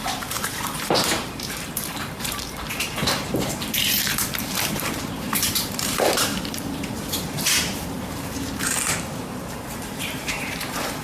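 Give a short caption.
Crocodiles crunching snail shells and snapping their jaws: scattered sharp cracks and clicks.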